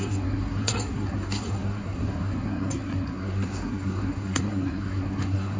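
A fork clicking against a plate a few times as noodles are picked up and eaten, over a steady low hum.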